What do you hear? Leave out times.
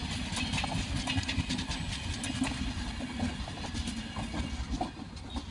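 Steel wheels of a passing Indian Railways express's LHB coaches clattering and clicking rapidly over the rail joints, over a heavy low rumble.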